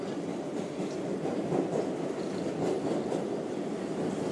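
Steady rumble of an R188 subway car (a converted R142A) running on the rails through the tunnel, heard from inside the car, with a few faint clicks of the wheels.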